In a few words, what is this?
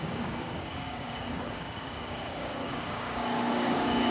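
pickup truck engine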